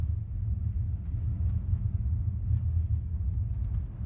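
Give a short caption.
Boeing 787-8 jet engines at takeoff thrust, heard from inside the cabin.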